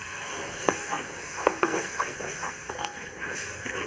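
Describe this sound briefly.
A steel ladle stirs and scrapes a spiced masala paste around an aluminium pot.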